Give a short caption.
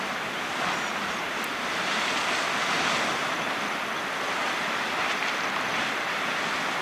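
Flood Geyser erupting.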